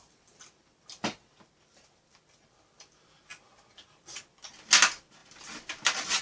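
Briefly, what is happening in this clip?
A person eating: scattered light clicks of chopsticks and a spoon against bowls and a metal pan.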